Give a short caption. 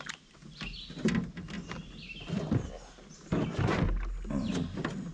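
Irregular knocks, clatters and thumps of gear being handled in a small fishing boat, a plastic tackle box lid among them.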